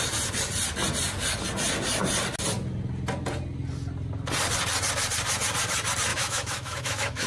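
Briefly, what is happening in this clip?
Steady abrasive rubbing, as of sanding or scrubbing a surface.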